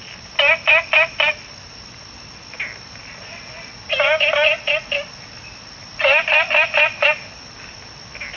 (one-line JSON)
{"title": "青蛙ㄚ婆ㄟ家民宿, Puli Township, Nantou County - A variety of chirping frogs", "date": "2016-05-17 21:44:00", "description": "Ecological pool, A variety of chirping frogs\nZoom H2n MS+XY", "latitude": "23.94", "longitude": "120.94", "altitude": "463", "timezone": "Asia/Taipei"}